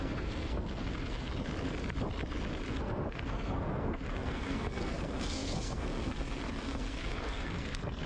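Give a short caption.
Wind rushing over the microphone of a camera on a gravel bike's handlebars, with the rumble of Goodyear Connector 50 mm tyres rolling over a gravel road.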